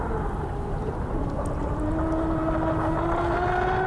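Pro Boat Zelos 48-inch RC catamaran's twin electric motors whining at speed. The pitch dips slightly at first, then rises steadily from about halfway through, and the whine grows louder near the end as the boat comes closer.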